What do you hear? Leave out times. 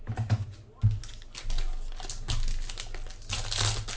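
Plastic card-pack wrapper crinkling and rustling as it is handled.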